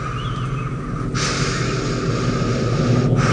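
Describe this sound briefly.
Close-miked human breathing.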